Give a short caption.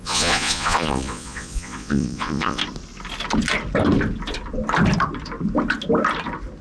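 Irregular hollow knocks and slaps of small waves against the hull of an aluminium dinghy.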